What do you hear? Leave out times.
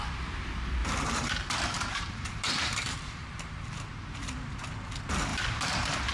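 Skateboard smacking and clattering on concrete in three bursts of sharp knocks as the skater bails on stair sets, with a steady rolling and rumbling noise in between.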